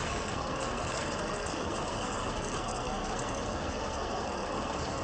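River water flowing over rocks: a steady rush of running water.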